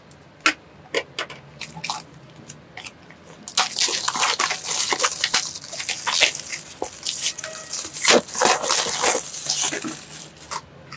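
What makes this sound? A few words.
plastic wrap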